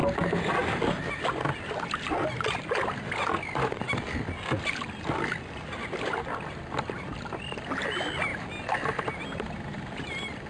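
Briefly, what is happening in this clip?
Kayak paddle strokes dipping and splashing in calm water, with drips and small knocks, in an uneven rhythm.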